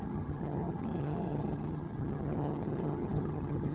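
Radio-controlled model airplane's two-stroke gasoline engine and propeller running as the plane taxis, its pitch rising and falling throughout. Some wind on the microphone.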